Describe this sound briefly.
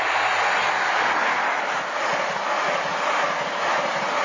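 Freight train of hopper wagons rolling past close by.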